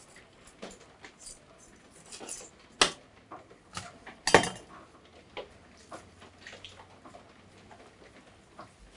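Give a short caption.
A metal fork scraping and clinking against a stainless steel tray while skin is pulled off a smoked sturgeon.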